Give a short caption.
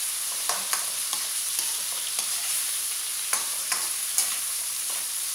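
Scrambled egg, tomato and spring onion frying in a wok with a steady sizzle, while a spatula scrapes and taps irregularly against the wok as the mixture is stirred and cooked until the tomatoes soften.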